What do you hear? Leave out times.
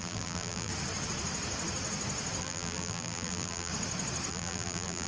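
Honeybees buzzing steadily at the crowded entrance of a nuc hive, with a steady high-pitched insect trill over the hum.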